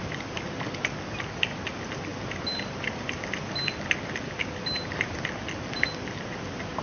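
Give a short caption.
Two cats lapping milk from a small bowl: faint, quick, irregular wet clicks of their tongues.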